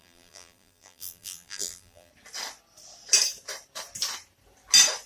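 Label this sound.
cutlery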